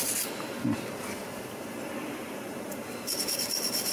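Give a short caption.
Brass wire brush scrubbing the bare die-cast metal body of a toy car in quick back-and-forth strokes, cleaning oxidation off the metal. The scrubbing comes in three spells with short pauses between them.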